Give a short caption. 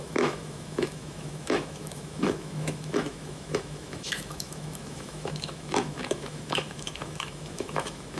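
A person chewing and biting wet chalk and white clay coated in mascarpone cream: moist clicks and soft crunches at an irregular pace, with a faint steady hum underneath.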